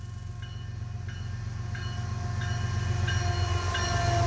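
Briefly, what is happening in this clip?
BNSF diesel locomotives leading a tank-car train, approaching with their engines rumbling and growing steadily louder.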